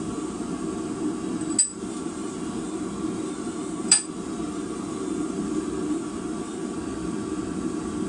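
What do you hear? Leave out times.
Steel rebar being twisted in a bench vise.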